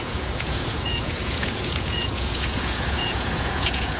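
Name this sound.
heart monitor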